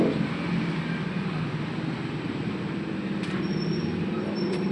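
Steady low rumble of a vehicle engine running, with a few faint clicks near the end.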